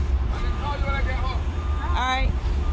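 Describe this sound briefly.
City transit bus idling at a stop, a steady low engine rumble.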